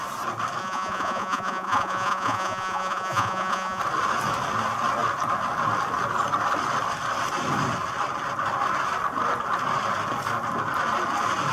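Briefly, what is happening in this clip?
Outboard motors of Zodiac inflatable boats running over rough, choppy water in strong wind: a loud, steady, noisy sound with no breaks.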